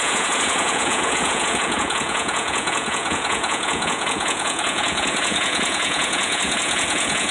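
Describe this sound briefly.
Dodge Ram 5.7 Hemi V8 running with a loud, rapid, steady knocking from the bottom end. It is the sign of worn connecting-rod and crankshaft bearings (rod knock).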